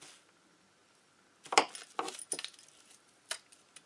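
Small metal cylinder-head nuts clinking against each other and the parts as they are handled: a few sharp clinks, the loudest about two seconds in.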